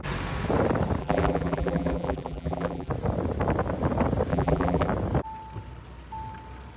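Wind buffeting the microphone over road noise from a car driving with the window open, loud and rough. Just over four and a half seconds in it cuts to quieter in-cabin road noise with a short beep repeating about once a second.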